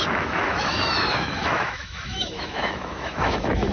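A passenger's high shriek falling in pitch about a second in, over a steady rush of wind and spray on a speedboat running fast through waves. Heavy wind buffets the microphone near the end.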